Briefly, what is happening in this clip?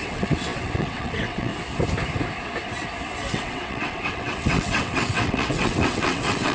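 LNER A4 Pacific steam locomotive 60009 'Union of South Africa' running under way, with steady rhythmic exhaust beats over a continuous hiss of steam and the rattle of the train on the rails.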